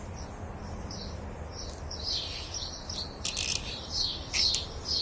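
Small birds chirping in the background. In the last two seconds come a few short zipping clicks from a cable tie being pulled tight around a motorcycle front brake lever, which holds the lever squeezed so the remaining air can work out of the brake line.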